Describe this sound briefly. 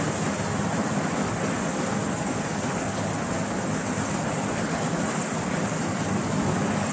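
Sikorsky S-61 helicopter's twin turboshaft engines and main rotor running steadily on the deck, loud and unchanging, with a strong high-pitched turbine hiss over the rush of the rotor.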